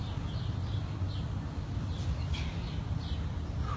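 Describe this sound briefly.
Birds chirping in short, scattered calls over a steady low background hum.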